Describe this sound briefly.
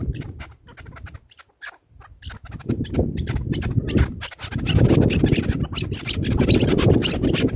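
Chukar partridge calling in a run of short, rapid clucks. Wind buffets the microphone in gusts.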